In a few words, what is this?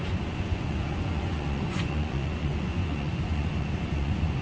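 air conditioner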